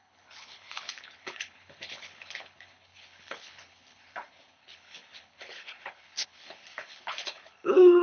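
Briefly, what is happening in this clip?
Glossy pages of a book being handled and flipped, making scattered papery rustles and crackles.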